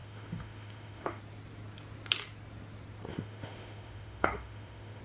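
A few short, sharp clicks and taps from a plastic drink bottle and small fishing tackle being handled while line is wound on the bottle; the loudest click comes a little over two seconds in. A steady low hum runs underneath.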